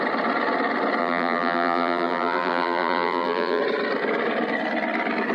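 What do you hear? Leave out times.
A ship's diesel engine running steadily at high power under heavy load, heard from the deck near its exhaust stack. The vessel is aground, so the engine is being forced and overloaded.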